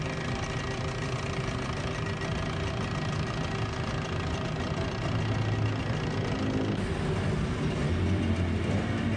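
Hidea 15HP Enduro two-stroke outboard motor running steadily in a water test tank, getting a little louder from about four and a half seconds in.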